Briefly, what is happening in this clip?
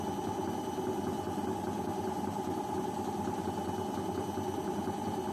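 Beko front-loading washing machine running.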